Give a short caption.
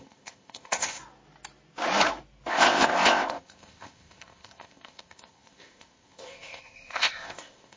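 Electric sewing machine stitching in four short runs, each one speeding up as it starts, with quiet pauses of small handling clicks between them.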